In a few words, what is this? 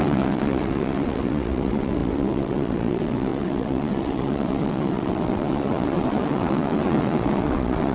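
ocean waves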